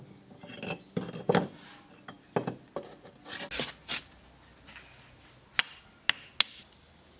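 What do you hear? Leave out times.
Fired clay bricks being laid on a concrete floor: scraping and shuffling of brick on brick and concrete.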